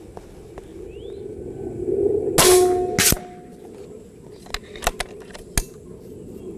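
Benjamin Bulldog .357 big-bore PCP air rifle firing one shot: a loud sharp crack, with a second, louder sharp report about half a second later. A few lighter clicks follow a second and a half later as the rifle's action is worked.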